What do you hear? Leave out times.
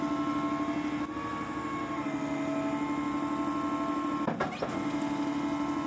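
XCMG truck-mounted concrete pump running for a wash-out.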